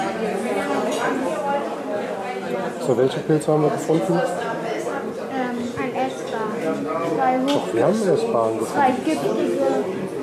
Waldgeist, Eiserne Hand, Wiesbaden
Ausruhen + speisen nach der Pilze-Suche